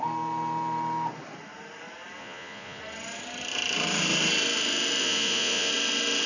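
Syil EX250 CNC lathe starting its program: the spindle motor starts with a brief steady whine, then comes a whirring that rises in pitch as the spindle and carriage move. From about three and a half seconds in, the tool takes its first 40-thou roughing cut on the bar, a loud, steady cutting noise with a high whine.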